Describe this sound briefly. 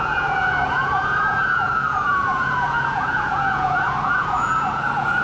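Police vans' wail sirens.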